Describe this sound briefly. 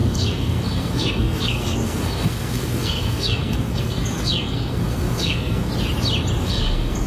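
Birds chirping in quick repeated calls over a steady low rumble.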